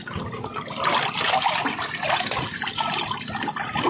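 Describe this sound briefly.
Water splashing as hands grab at fish crowded in a netted fish cage, the fish thrashing at the surface.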